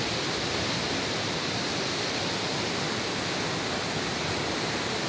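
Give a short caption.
Whitewater river rapids rushing: a steady, unbroken hiss of churning water.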